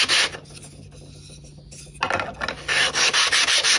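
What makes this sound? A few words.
hand sanding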